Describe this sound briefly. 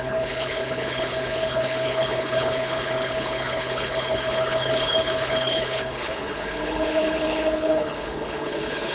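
Electric pottery wheel motor humming steadily, with the scratch of a loop trimming tool shaving leather-hard clay from the foot of an inverted bowl.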